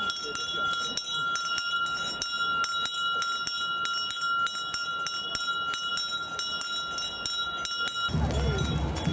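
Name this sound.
bell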